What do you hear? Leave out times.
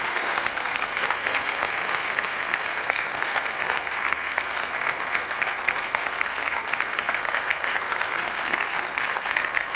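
Audience applause.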